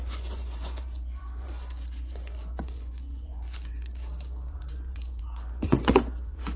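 A cardboard craft being handled close to the microphone: faint rubbing and rustling, with a quick cluster of sharp knocks about five and a half seconds in.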